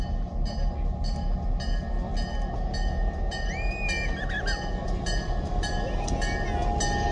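Diesel locomotive passing close by at low speed: a steady low engine rumble with a rhythmic clicking of about two to three beats a second.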